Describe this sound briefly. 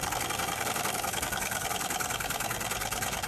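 Model steam beam engine running down.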